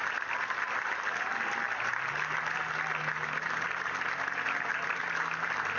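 Tennis crowd applauding steadily at the end of the match.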